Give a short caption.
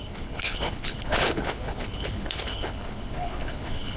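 Close-miked chewing and mouth sounds of someone eating pav bhaji (vegetable mash and soft bread roll): irregular wet smacks and clicks throughout, picked up by a clip-on lapel microphone.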